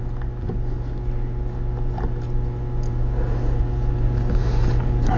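A few faint, light clicks of a small Phillips screwdriver and screws on a metal laptop hard drive caddy as its mounting screws are taken out, over a steady low hum.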